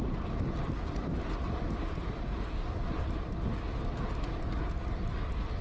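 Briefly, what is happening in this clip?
Wind buffeting the microphone of a bicycle descending a paved road at about 26–28 mph, over the steady hum of 650b knobby gravel tyres rolling on asphalt.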